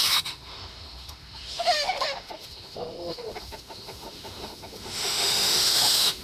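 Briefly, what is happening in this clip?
Broody white domestic goose on her nest hissing in about nine short, sharp bursts, with a few soft calls in between. The hissing is her defensive warning at something close to the nest.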